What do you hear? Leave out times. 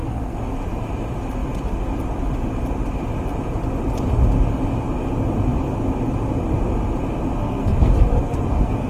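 Steady low road and engine rumble of a Mercedes car driving at about 65 km/h, heard inside the cabin through a dashcam microphone.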